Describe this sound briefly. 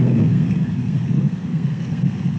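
Wind buffeting the nest camera's microphone: a steady low rumble that swells and eases in several gusts.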